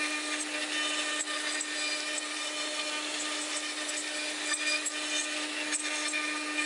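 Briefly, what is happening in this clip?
LH-8101 CNC router's spindle running with a steady whine while its carving bit cuts a relief into wood, a continuous rasping, crackling cut.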